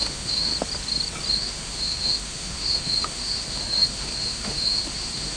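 Crickets chirping, faint and steady, in an even high-pitched pulse. A few soft crackles come from a small campfire as its embers are stirred.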